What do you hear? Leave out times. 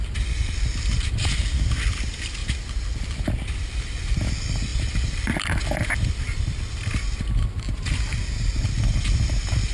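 Muffled, steady low rumble of outdoor noise and water spray heard through a GoPro's sealed waterproof housing.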